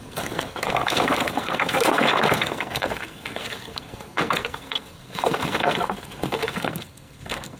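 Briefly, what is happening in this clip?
Dry firewood being dropped and broken up by hand.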